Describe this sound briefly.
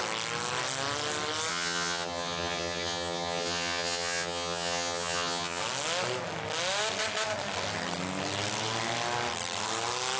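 Several demolition derby cars' engines revving up and down at once, with scattered bangs of cars knocking into each other.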